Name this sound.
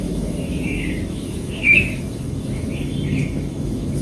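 bird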